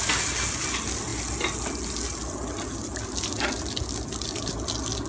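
Garden hose spraying water over a bicycle: a steady hiss of spray with water splashing off the frame and wheels. It comes on suddenly and eases off a little as it goes.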